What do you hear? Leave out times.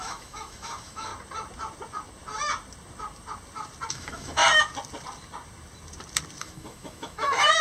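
Several roosters crowing in turn.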